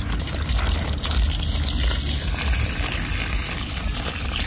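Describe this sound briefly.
Water running steadily from a garden hose, pouring and trickling onto waterlogged soil and into puddles.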